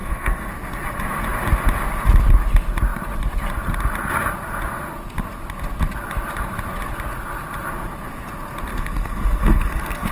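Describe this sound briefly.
Steel hardtail mountain bike (GT Peace 9'r) riding down dry dirt singletrack: its tyres roll on the dirt and it rattles over the bumps, with several heavy thumps.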